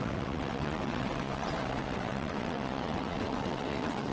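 Busy city road traffic passing close by: a steady, continuous mix of engine and road noise.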